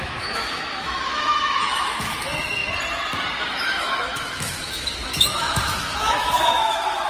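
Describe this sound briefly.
Volleyball match in a large sports hall: a rally of sharp, echoing ball strikes as the ball is served, passed and hit, with players shouting short calls between the hits.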